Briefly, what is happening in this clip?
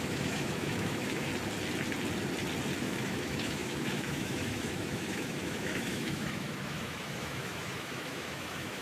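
Steady rain, an even hiss of falling water.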